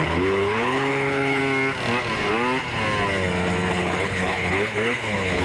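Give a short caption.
Two-stroke single-cylinder engine of a vintage Ski-Doo Olympique 277 free-air snowmobile, with other race sleds running alongside.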